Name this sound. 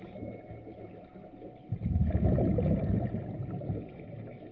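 scuba bubbles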